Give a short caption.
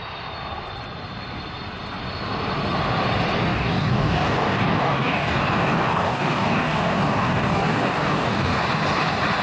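Boeing 757-200 jet engines on landing: a high whine on the approach that dips in pitch and rises again.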